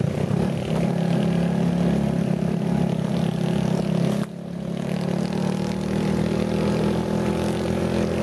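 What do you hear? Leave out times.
Off-road vehicle engine running while driving along a dirt trail.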